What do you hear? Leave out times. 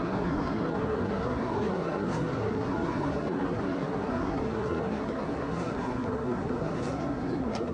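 Steady road and engine noise heard inside a moving car's cabin.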